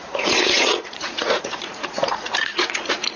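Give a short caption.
Mouth sounds of eating noodles: wet chewing and lip smacks.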